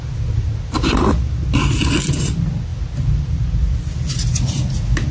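A few short, faint scrapes and crunches, the sharpest about a second in and a longer rasping one just after, over a low steady rumble.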